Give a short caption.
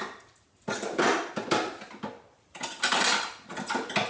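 Rustling and clicking handling noise close to the microphone, in four bursts.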